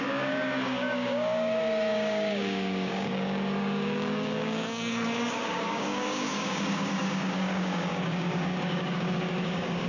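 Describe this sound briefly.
Superbike racing motorcycles going past on track at high revs, several engines overlapping, each one's pitch rising and falling as it passes.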